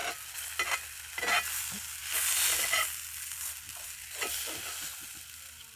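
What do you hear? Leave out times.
Pancake batter sizzling steadily in a cast iron skillet.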